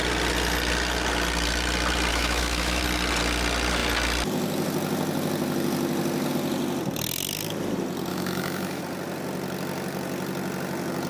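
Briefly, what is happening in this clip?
Fiat 352C Montagna crawler tractor's four-cylinder diesel engine running steadily under load while driving a rear rotary tiller through the soil.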